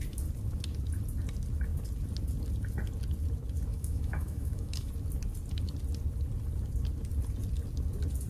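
Wood fire burning in a fireplace grate: a steady low rumble from the flames with irregular sharp crackles and pops from the burning split logs, a few of them louder.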